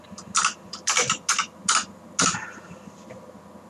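Typing on a computer keyboard: about seven quick, sharp keystrokes over the first two and a half seconds.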